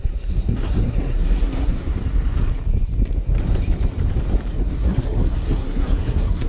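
Wind buffeting the microphone over the rumble of a mountain bike riding fast down a wet downhill trail: a loud, unsteady low rush of noise.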